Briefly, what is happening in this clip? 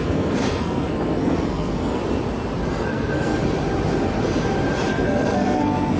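Sydney Trains Tangara (T set) electric train running in from the tunnel and along an underground platform: a steady rumble with a few sharp clacks from the wheels on the rails and faint high squealing tones at times.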